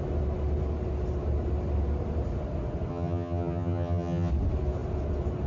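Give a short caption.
Cabin noise inside a moving city bus: a steady low engine and road rumble with a faint steady hum.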